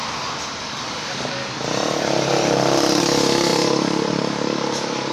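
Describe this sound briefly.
Road traffic: motor vehicle engines running.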